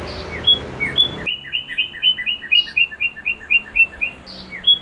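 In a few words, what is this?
traffic, bird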